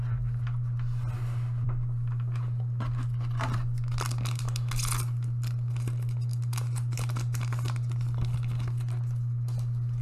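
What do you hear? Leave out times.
Foil booster pack being cut open with scissors and handled.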